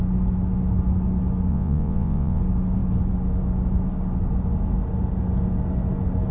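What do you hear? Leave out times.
Cabin sound of a CRJ-550 regional jet on the ground, its rear-mounted General Electric CF34 turbofans running at idle: a steady hum over a low rumble.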